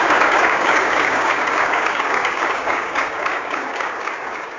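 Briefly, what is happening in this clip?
Audience applauding.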